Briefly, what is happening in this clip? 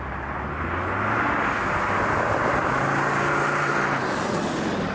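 Land Rover Defender Td5 five-cylinder turbodiesel driving past.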